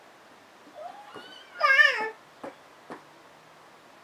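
A baby of about six months gives a short, high, wavering squeal about two seconds in that drops in pitch at the end, after a briefer rising sound a second earlier. Two faint clicks follow.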